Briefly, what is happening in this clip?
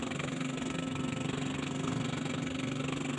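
Boat engine running steadily while the boat is under way, its pitch shifting to a new steady level a couple of times.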